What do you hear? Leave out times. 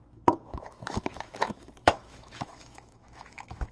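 Clear plastic shrink wrap crinkling and tearing as a trading-card hobby box is unwrapped, mixed with sharp clicks and taps as the foil-wrapped card packs are handled and set down in a stack.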